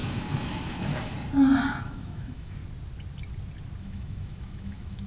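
A person urinating into a toilet bowl, a light trickle of water, with a short sigh of relief about a second in.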